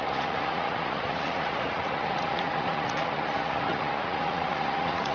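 Steady room noise: an even hiss with a constant faint tone running through it, and a few faint light clicks.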